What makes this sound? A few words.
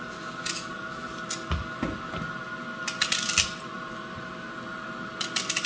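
knife cutting onion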